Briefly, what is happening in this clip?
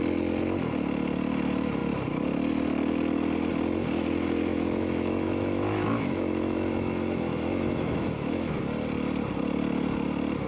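Honda CRF250R's single-cylinder four-stroke engine running under way on a dirt trail, its pitch rising and falling again and again as the throttle is opened and closed.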